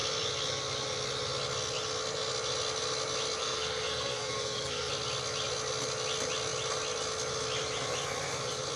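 Electric bubble machine's fan motor running with a steady whine and hum, with faint high chirps in the background and a brief child's vocal sound near the end.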